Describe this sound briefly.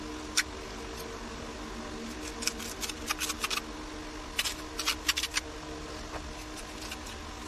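Steel tuckpointing trowel scraping and tapping mortar into concrete block joints.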